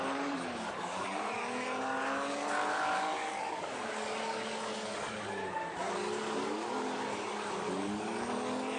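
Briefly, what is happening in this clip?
Chevrolet Omega drifting, heard from on board.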